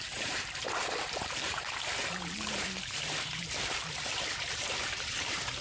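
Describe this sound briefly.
Many stinging catfish thrashing in shallow muddy water, making a dense crackling splash and slosh.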